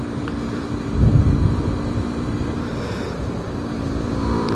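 SWM Varez 125's liquid-cooled 125 cc engine running steadily with the motorcycle under way, over a low rumble. Its note climbs higher near the end as the revs pick up.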